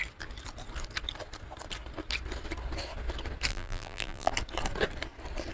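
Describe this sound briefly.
A person chewing and biting crisp fried salted fish with rice close to the microphone: a steady run of small, irregular crunches and crackles.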